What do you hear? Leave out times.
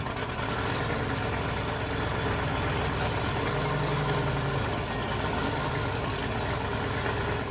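Twin-turbo 1955 Chevy drag car's engine idling steadily with a deep rumble.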